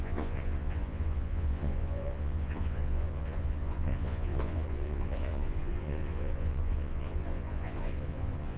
Köln, rail triangle, Gleisdreieck, sound of soccer and tennis training, trains.
(Sony PCM D50, Primo EM172)